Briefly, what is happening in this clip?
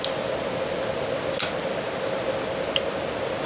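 Steel side-lock folding knife clicking as it is worked open and shut.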